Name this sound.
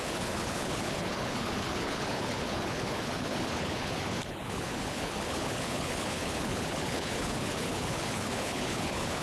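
waterfall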